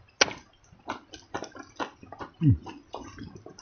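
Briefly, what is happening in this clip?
Close-up wet chewing and lip-smacking, many small moist mouth clicks.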